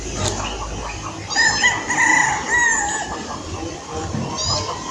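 A rooster crowing once, about one and a half seconds in and lasting about a second and a half, with a short high chirp a few seconds later.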